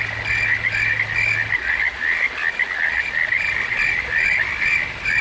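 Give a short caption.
A chorus of frogs calling: many overlapping croaks in a dense, fast pulsing, with one regular train of calls standing out for much of the time and a faint low hum beneath it in stretches.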